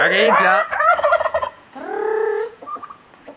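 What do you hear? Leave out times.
Domestic turkey toms gobbling.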